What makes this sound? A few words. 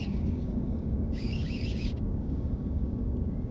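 fishing reel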